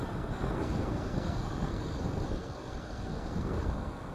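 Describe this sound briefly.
Wind rushing over a chest-mounted camera's microphone as a bike rolls over asphalt, with tyre rumble rising and falling and a few sharp knocks.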